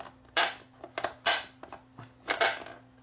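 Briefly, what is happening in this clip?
A screwdriver prying apart the heated plastic shell of an 8-track tape cartridge: a run of sharp cracks, snaps and scrapes as the two halves of the shell come apart.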